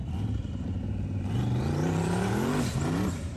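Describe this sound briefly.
Rock bouncer buggy's engine revving hard in repeated bursts as it climbs a steep dirt and rock hill, dropping back between each one.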